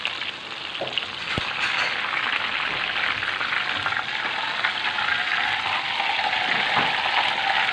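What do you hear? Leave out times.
Chicken frying in hot oil in a nonstick frying pan: a steady crackling sizzle with occasional sharp pops and spatters.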